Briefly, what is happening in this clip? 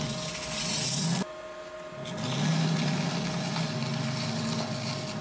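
Potter's wheel motor running with a steady hum while wet clay on the spinning wheel is rubbed and scraped by hands and a rib.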